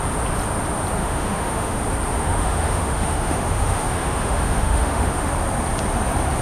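Steady outdoor city ambience: an even hum of distant traffic with a low rumble, and a thin, steady high-pitched tone above it.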